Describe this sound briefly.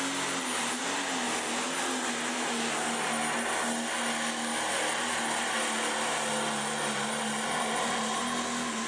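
Competition pulling vehicle's engine running hard at full throttle through a pull.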